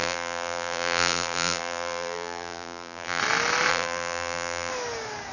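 Electric drill pre-drilling holes through an aluminum mull clip into masonry. The drill runs twice: its whine holds steady, winds down a little past one and a half seconds in, winds up again, and winds down near the end. Short bursts of grinding come in as the bit bites.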